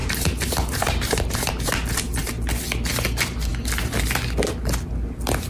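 Small divination cards being shuffled and handled by hand: a run of irregular light clicks and crinkly rustles.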